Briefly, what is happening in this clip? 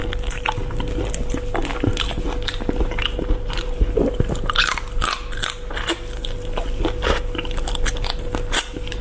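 Close-miked eating: crunching, biting and chewing on marinated shrimp, with crackling as the shells are peeled by hand, over a faint steady hum.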